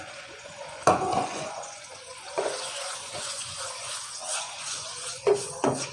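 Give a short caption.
Raw chicken pieces sizzling in hot oil and garlic in a frying pan.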